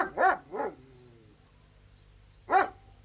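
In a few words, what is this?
dog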